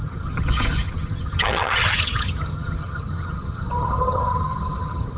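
A short splash of water about a second in from a hooked fish on a fishing line, over a low steady rumble of wind and water. Faint steady tones come in near the end.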